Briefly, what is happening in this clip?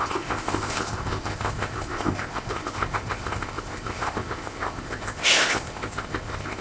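Guinea pigs chewing fresh grass and hay: a quiet, rapid, continuous crunching, with three brief louder rustles.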